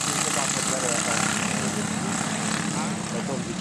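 Engines of a pack of racing karts running on the track, a steady drone whose pitch rises and falls as the karts change speed through the turns.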